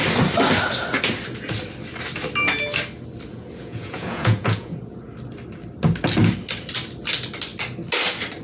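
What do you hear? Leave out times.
Plastic lash cases and a clear plastic storage bin being handled and set down: scattered clicks and knocks, with a few louder knocks.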